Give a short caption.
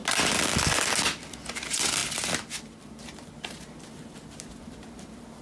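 A deck of tarot cards being shuffled by hand.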